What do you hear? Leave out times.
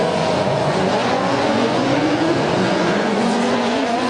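Several autocross racing buggies on a dirt track, their engines revving hard all at once. The pitches of the engines overlap, rising and falling as they accelerate and shift through the bends.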